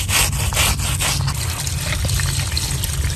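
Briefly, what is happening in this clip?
Water running from a tank tap over a whole fish while hands rub and scrub it under the stream.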